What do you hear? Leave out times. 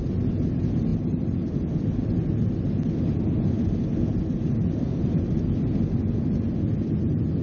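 Airliner's jet engines running with a steady, loud, deep rumble.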